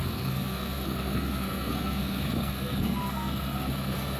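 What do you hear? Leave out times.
Fuso dump truck's diesel engine running steadily while its tipper bed is raised to dump a load of soil.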